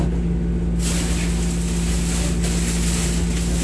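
Steady hum and hiss of a room air conditioner running, with one short sound right at the start.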